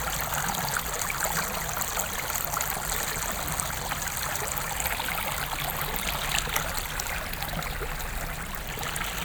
takasaki, kaminakai, rice field
watering of a rice field in the early morning. the water flows from a small channel that runs aside to the street into the field
international ciy scapes - topographic field recordings
22 July